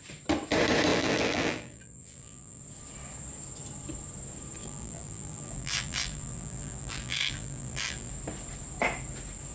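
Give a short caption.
The rusty metal housing of a Hitachi G13S1 angle grinder being knocked down repeatedly onto a round bar held in a vise.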